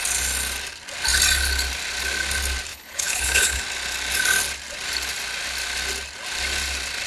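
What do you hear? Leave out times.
Longarm quilting machine stitching, a faint steady mechanical chatter over a low hum that swells and eases unevenly as the machine is moved.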